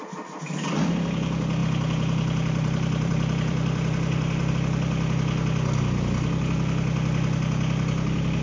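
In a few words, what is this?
excavator engine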